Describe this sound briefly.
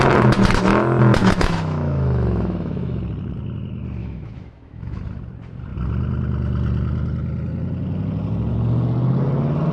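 Audi RS6 Avant's twin-turbo V8 revved.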